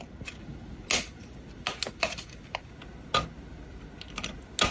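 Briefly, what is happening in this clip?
A hand tool scratching along a plastic model car body in quick, repeated short strokes.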